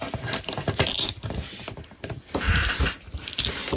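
Light clicks and taps of a plastic action figure being handled as its head is pulled off the neck peg, with a brief rustle about a second in and again near three seconds.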